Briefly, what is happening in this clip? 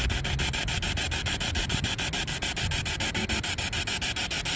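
Spirit box sweeping through radio stations: a steady stream of static and hiss, rapidly chopped into many short even pulses.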